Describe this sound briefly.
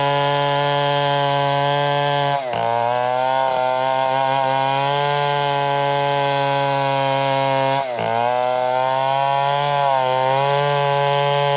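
Stihl 070 two-stroke chainsaw running at high revs while ripping a merbau log lengthwise into planks.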